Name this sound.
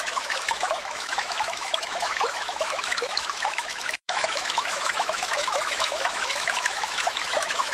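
water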